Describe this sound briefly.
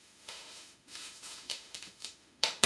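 Packaging being handled and pulled off a model jet wing as it is unpacked: irregular rustling, crinkling and tearing, with several louder rustles spread through.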